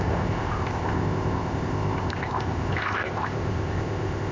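Water sloshing in a shallow inflatable pool as dogs wade in it, with a short splash about three seconds in, over a steady low hum.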